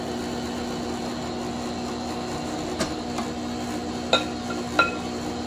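Electric stand mixer running steadily on speed 3, beating cream cheese. A few light taps in the second half as a small bowl of sugar knocks against the mixing bowl.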